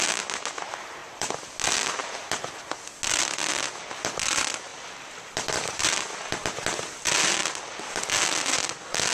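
Fireworks going off: a run of short, loud hissing, crackling bursts about a second apart, with sharp pops in between.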